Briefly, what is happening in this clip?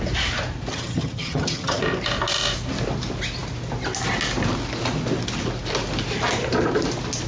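Small plastic medical supplies being handled: light clicks and rattles of vacutainer tubes and items picked out of a plastic supply caddy.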